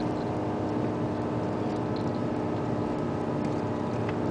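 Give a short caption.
Isuzu Giga dump truck's diesel engine running steadily, heard from inside the cab, with scattered rattles and clicks from the cab and the gravel track.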